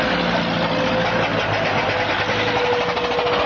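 Antique car's engine running with a rapid, even beat, with a steady tone held through most of it.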